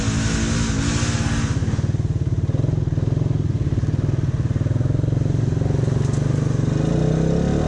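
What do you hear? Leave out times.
ATV engine running and revving through a muddy creek.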